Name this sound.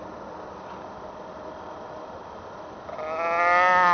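animal call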